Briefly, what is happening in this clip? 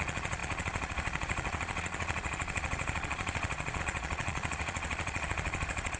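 Engine running steadily with a fast, even clatter while the water truck's tank is filled.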